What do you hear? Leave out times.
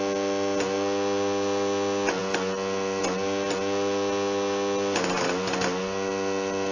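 Small electric air compressor of a fischertechnik pneumatic model switching on with a click and running with a steady hum. Its pitch dips briefly now and then, along with scattered clicks.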